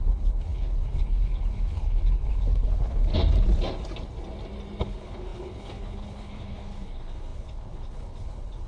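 Car driving on a slushy road, heard inside the cabin: a strong low road rumble, broken about three seconds in by one sharp, loud thump, after which the running noise is quieter.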